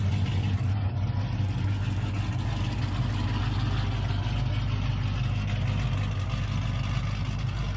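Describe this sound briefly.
Dodge Charger R/T's 5.7-litre HEMI V8, fitted with an aftermarket camshaft, idling steadily just after an oil change while the fresh oil circulates.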